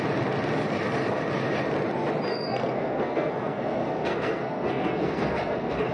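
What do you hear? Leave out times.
Electric commuter train running, heard from inside the passenger car.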